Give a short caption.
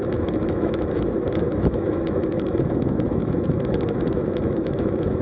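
Steady wind and tyre-on-road noise picked up by a camera riding on a road bike at about 40–50 km/h, with a few short sharp knocks.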